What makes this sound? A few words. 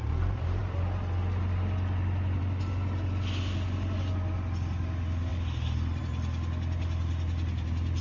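diesel engine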